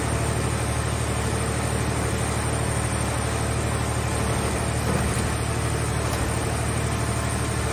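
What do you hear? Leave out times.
Engine-driven hydraulic power unit of a mobile car baler running steadily under load.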